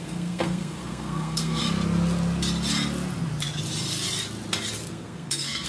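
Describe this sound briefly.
Oil and butter sizzling under an onion paratha on a hot tawa, with a slotted metal spatula scraping and pressing against the bread and pan.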